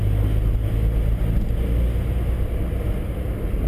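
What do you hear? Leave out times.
A car driving, heard from inside the cabin.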